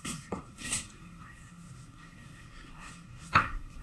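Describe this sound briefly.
Scattered taps and knocks of kitchen utensils against a mixing bowl and tabletop.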